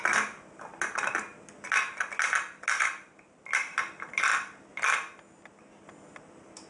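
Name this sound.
plastic parts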